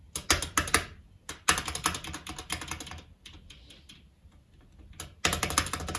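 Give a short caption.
Mechanical keyboard being typed on. Single keystrokes come first, with small gaps between them.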